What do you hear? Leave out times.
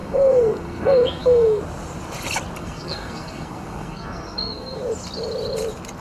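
A pigeon cooing.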